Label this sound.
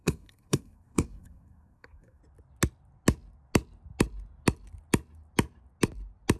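hammer and chisel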